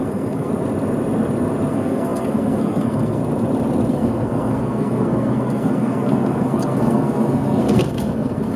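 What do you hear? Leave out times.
Car driving along a road: steady engine and tyre noise.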